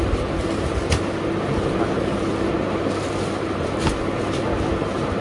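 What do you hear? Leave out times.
Steady background hum with a low droning tone, and cloth rustling a few brief times as folded dress fabric is handled and spread out on a counter.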